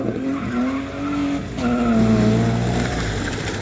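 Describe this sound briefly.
Skoda 105 rally car's engine under hard driving, its pitch climbing and dropping again and again as the revs rise and the driver lifts and shifts.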